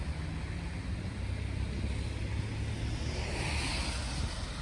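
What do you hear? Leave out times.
Road traffic on a wet street.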